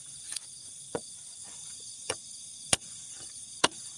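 A machete chopping firewood by hand: six sharp, unevenly spaced chops into wood. A steady chorus of crickets and other night insects runs underneath.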